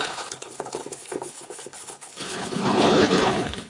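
Handling of a Radiac Survey Meter No 2's metal case: a run of small clicks and taps, then a louder scraping rub for about a second and a half as the case is turned over on a wooden table.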